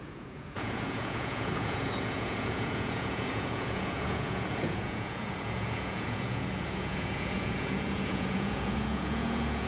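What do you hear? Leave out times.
Roll-off truck's diesel engine running while its hydraulic hoist tilts the bed and lowers a steel roll-off dumpster.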